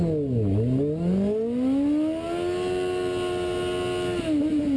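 Sportbike engine revving hard for a burnout, spinning the rear tyre into thick smoke. The revs dip about half a second in, climb and hold high for a couple of seconds, then fall away near the end.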